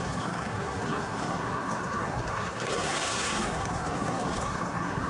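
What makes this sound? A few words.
fish splash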